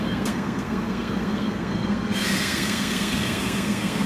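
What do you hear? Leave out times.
Seoul Metro Line 1 refurbished resistance-control electric train moving slowly along the platform: steady low rumble of motors and wheels with a hum.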